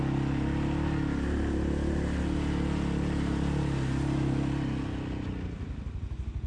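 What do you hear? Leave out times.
ATV engine running steadily on throttle.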